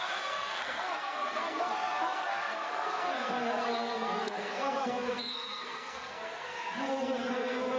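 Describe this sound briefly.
Sports-hall background during a wrestling bout: indistinct voices and shouts, with many short squeaks of wrestling shoes on the mat and floor.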